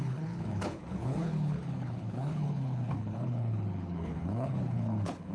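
An Acura TSX's four-cylinder engine is revved up and down over and over, its pitch climbing and dropping every second or two. Two sharp bangs stand out, one about a second in and one near the end, with a fainter one in between.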